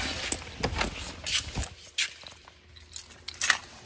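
Handling noise from a woven plastic tote bag being lifted out of a car: a few light knocks and rustles, quieter in the middle, with another knock near the end.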